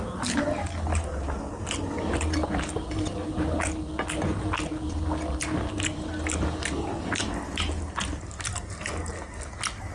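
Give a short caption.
Close-miked eating sounds: a person chewing a mouthful of rice and fish.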